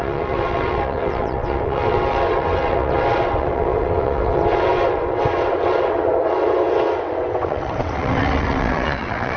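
Electric passenger locomotive's horn sounding one long blast as the train approaches, cutting off about seven and a half seconds in. The locomotive and coaches then rush past with wheel and rail noise.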